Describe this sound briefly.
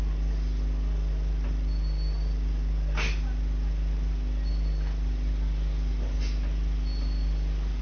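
Scania N230UD double-decker bus's five-cylinder diesel engine idling steadily, a low drone heard from the upper deck.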